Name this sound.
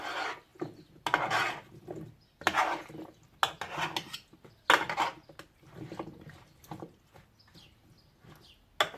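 spoon stirring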